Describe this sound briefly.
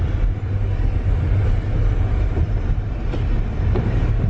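Steady low rumble of a car's engine and tyres heard from inside the cabin while driving slowly on a snow-covered road.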